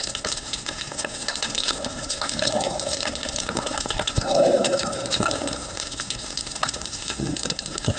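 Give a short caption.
Underwater crackling heard through a submerged camera: a dense, irregular patter of sharp clicks.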